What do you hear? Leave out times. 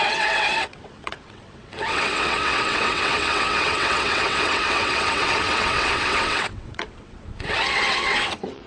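Cordless drill turning a screw extractor bit in a damaged screw head.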